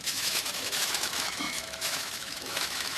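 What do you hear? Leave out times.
Aluminium foil crinkling and crackling as hands fold it and press it closed around a fish.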